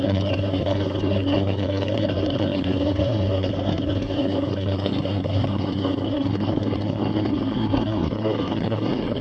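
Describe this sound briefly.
Honda CB400 Super Bol d'Or's inline-four engine running steadily while riding.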